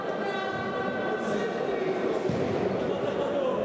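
Echoing sports-hall sound of an indoor futsal game: players' indistinct shouts and the ball being kicked and bouncing on the court. A steady held tone sounds over it and fades out about halfway through.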